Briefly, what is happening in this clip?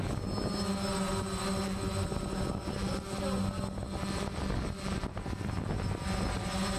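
Grain-handling machinery running: a loud, steady drone with a strong low hum and a thin high whine.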